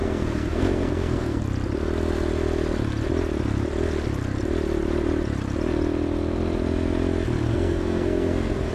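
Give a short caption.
GPX Moto FSE 250 dirt bike's 250cc single-cylinder four-stroke engine running under load, revs rising and falling as the throttle is worked.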